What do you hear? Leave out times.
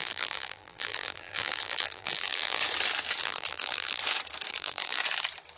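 Plastic instant-noodle packet crinkling as it is squeezed and turned over in the hand.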